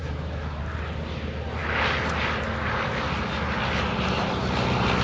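1929 Travel Air D4000 biplane flying past, its Wright Whirlwind radial engine and propeller running steadily. The sound grows louder about one and a half seconds in as it comes nearer.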